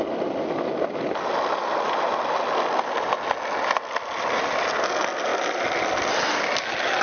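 BMX bike tyres rolling over rough pavement: a steady rolling rumble, with a few light knocks from the bike.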